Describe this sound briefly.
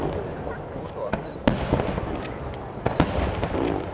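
Aerial firework shells bursting in rapid, overlapping succession.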